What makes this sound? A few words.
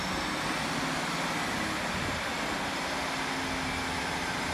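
diesel train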